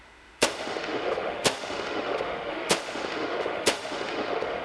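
Four shots from a 5.56 AR-15 rifle fired semi-automatically at about one-second intervals, with a steady rush of noise hanging between the shots.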